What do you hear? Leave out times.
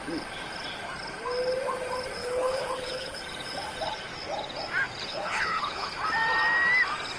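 Animal calls over open-air ambience.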